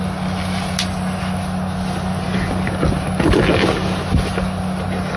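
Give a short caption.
Glossy black rubber boots being handled.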